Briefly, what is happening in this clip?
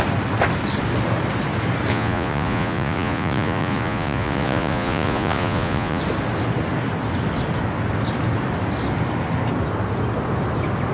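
Water from many fountain jets splashing down into a basin: a steady, even rush with a few faint patters.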